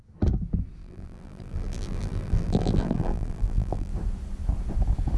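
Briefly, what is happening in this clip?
Handling noise on the camera's microphone: uneven low rumbling with scattered knocks and clicks as the camera is moved.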